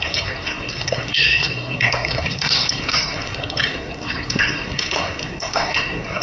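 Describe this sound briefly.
Thin stream of water from a tap splashing and dripping irregularly as a hand is rinsed under it.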